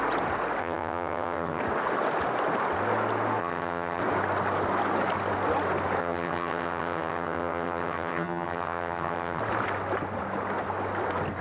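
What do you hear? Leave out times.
River water rushing and splashing through riffles around a moving canoe, with paddle strokes in the water and wind rumbling on the microphone.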